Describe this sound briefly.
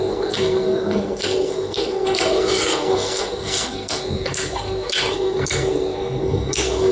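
Close-up eating sounds of dal and rice eaten by hand: many short wet clicks and smacks of chewing, with soft squishes of fingers working rice into dal. A faint steady hum lies underneath.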